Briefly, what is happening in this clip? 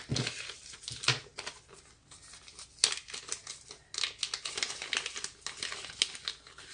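Plastic jewelry packaging crinkling and rustling in irregular bursts as hands open a clear plastic sleeve and a zip-lock bag, with a few sharp ticks.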